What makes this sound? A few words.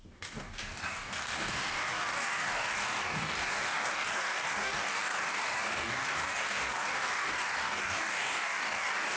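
audience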